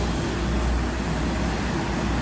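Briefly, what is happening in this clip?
Coaches and highway traffic going by on a wet toll road: a steady hiss of tyres on wet asphalt and a heavy low engine rumble as a large coach passes.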